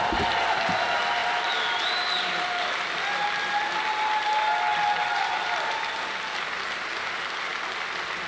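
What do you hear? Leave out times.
Audience applauding after a jazz number ends, with a few voices calling out over the clapping.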